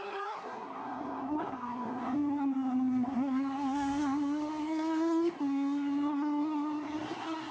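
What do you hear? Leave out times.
Porsche 911 GT3 rally car's naturally aspirated flat-six revving hard as it approaches and passes, its pitch climbing and dropping with each gear change.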